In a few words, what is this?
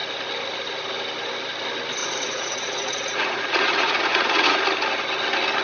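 milling machine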